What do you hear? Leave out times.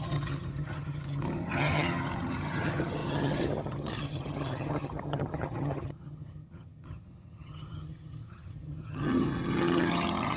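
Dirt bike engines revving hard as riders pass on a motocross track, the pitch climbing through the gears and falling as the throttle is rolled off, over and over. There are a couple of quieter gaps between passes.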